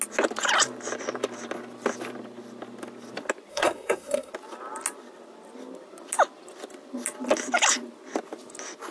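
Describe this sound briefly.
Irregular sharp clicks and taps of pliers and a small driver against the plastic and metal parts of a 1/18-scale RC truck's front steering assembly as it is taken apart, with a louder knock late on.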